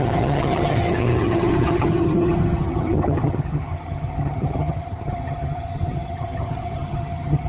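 Enoden (Enoshima Electric Railway) train passing close by, its wheels clicking over the rail joints, with a steady whine. About halfway through the sound drops to a quieter, more distant train carrying a single steady tone.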